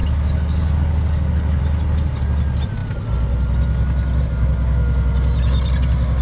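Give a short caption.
Komatsu D53A crawler bulldozer's diesel engine running with a steady low drone as the dozer moves over dirt, its steel tracks giving a wavering high-pitched squeal and some clanks.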